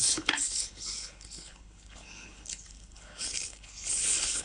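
Close-miked eating sounds: chewing and mouth smacking, with a louder bite into a juicy buffalo-meat momo near the end.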